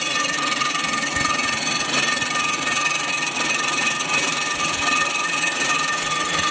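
Storm Vulcan Blockmaster 85B surfacing machine running, its spinning cutter taking a light finishing pass across the deck face of a cast-iron Jeep 258 cylinder head that is being milled flat after warping from overheating. A steady whine with several high pitched tones over a hiss.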